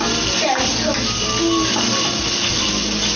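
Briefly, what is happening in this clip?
Beans frying in hot olive oil in a large metal pan, a steady sizzle, stirred with a spatula that scrapes and taps against the pan now and then.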